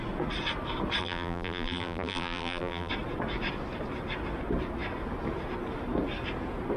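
Footsteps of someone walking up marble stairs: short, irregular taps and scuffs over a steady low background hum.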